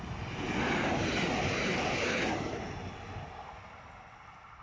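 Bombardier Talent 2 electric multiple unit passing at speed: a rush of air and wheel noise that swells over about a second, holds, then fades away over the next two seconds.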